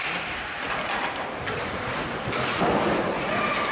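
Ice hockey rink noise: skates scraping and hissing across the ice, with scattered clatter of sticks and puck, in a steady echoing hiss.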